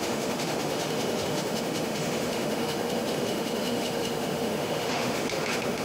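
Parmesan cheese being grated on a fine rasp grater: faint, quick scratching strokes, with a few louder ticks near the end.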